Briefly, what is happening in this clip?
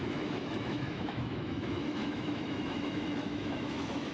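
Container flat wagons of a long intermodal freight train rolling past: a steady, loud rumble of steel wheels on rail, with scattered sharp clicks from the wheels over rail joints.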